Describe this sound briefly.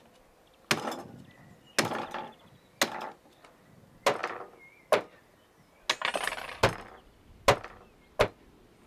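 Kitchen knife being sharpened on a whetstone.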